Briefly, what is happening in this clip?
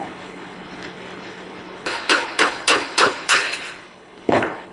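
Sharp metal clinks and taps on a rusty steel toolbox as its hinged arms are worked loose with a flat screwdriver.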